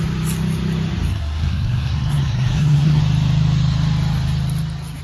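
A low, steady engine drone that shifts slightly in pitch about half a second in and fades out near the end.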